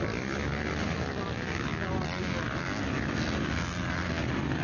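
A pack of motocross motorcycles racing on a dirt track, several engines revving up and down together in a steady buzz.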